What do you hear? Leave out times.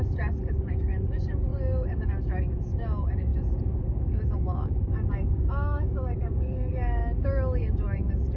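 Steady road and engine noise inside a Chevrolet Suburban's cab at highway speed, with a low steady hum under it and a woman talking over it.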